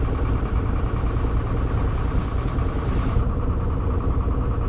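Boat engine running steadily, a low, even drone.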